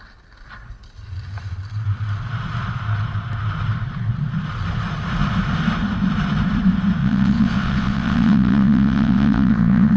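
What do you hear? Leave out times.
Wind rushing over a pole-held camera's microphone and skis scraping on snow as a skier sets off downhill.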